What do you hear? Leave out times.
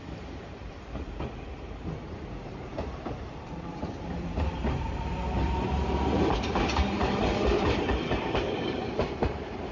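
Tosaden streetcar rolling past close by on wet street track.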